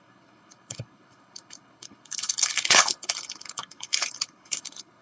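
Foil trading-card pack being torn open: a burst of crinkling wrapper with one sharp crack about three seconds in. A light tap or two of cards being handled comes before it.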